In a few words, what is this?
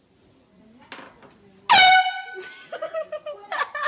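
air horn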